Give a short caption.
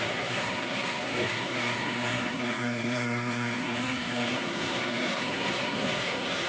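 Armstrong Magic-Pak heat pump running: a steady, very loud mechanical hum and rush with several constant tones, holding at 92 dB on a sound level meter close to the unit.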